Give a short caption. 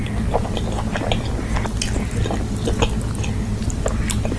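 Close-miked chewing and mouth sounds of eating rice and curry by hand: a steady run of small clicks, with a few louder bursts now and then.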